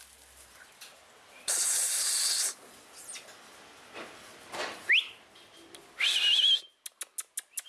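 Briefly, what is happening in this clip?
Attention-getting noises made at puppies.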